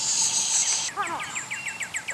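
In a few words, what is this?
bird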